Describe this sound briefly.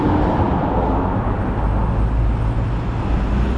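Steady city street traffic noise: a low rumble from vehicles on a wide road.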